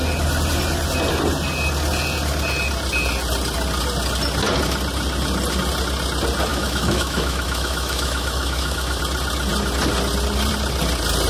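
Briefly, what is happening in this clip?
Backhoe loader's diesel engine running steadily, with a couple of sharp knocks.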